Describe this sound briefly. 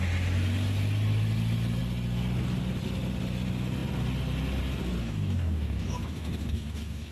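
Engine of a loaded light truck heard from inside the cab, droning low while it drives.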